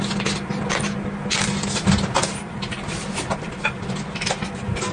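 Scattered light clicks and knocks of wooden bed-frame slats and hardware being handled during assembly, over a steady low hum.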